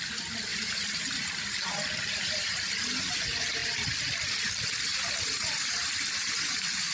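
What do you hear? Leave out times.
Water jets of a pool fountain splashing down into the shallow basin, a steady rush of falling water that grows gradually louder, with people's voices in the background.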